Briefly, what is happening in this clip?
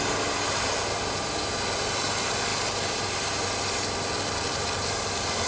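Abrasive paper rubbed back and forth along the edge of a thin metal spoon-lure blank, in quick, even strokes, in two spells with a pause between.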